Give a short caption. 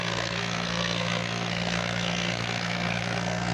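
An engine running steadily at an even speed, making a constant low pulsing drone that does not change in pitch or loudness.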